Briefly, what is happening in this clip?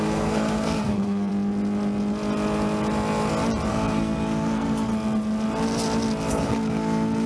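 Renault Clio 16V rally car's 16-valve four-cylinder engine at speed, heard from inside the cabin. Its pitch climbs steadily under full throttle and drops sharply several times as the driver lifts, brakes or changes gear.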